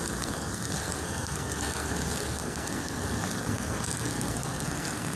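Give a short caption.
Boerewors sausage sizzling on a braai grid over hot coals, with the coals crackling and a few sharper pops among the steady hiss.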